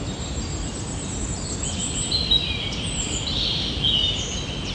Soundscapes > Nature
20250418 10h37-12h00 - Gergueil forest chemin de boeuf
Subject : One of a few recordings from 10h37 on Friday 2025 04 18, to 03h00 the Saturday. Date YMD : 2025 04 18 Location : Gergueil France. "Chemin de boeuf". GPS = 47.23807497866109, 4.801344050359528 ish. Hardware : Zoom H2n MS mode (decoded in post) Added wind-cover. Weather : Half cloudy, little to no wind until late evening where a small breeze picked up. Processing : Trimmed and Normalized in Audacity.
ambiance, ambience, Cote-dor, Forest, nature